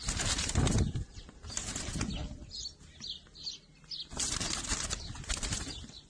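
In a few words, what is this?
pigeon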